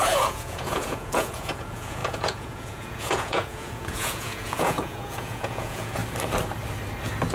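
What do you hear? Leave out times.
Hands rummaging in a canvas tote bag.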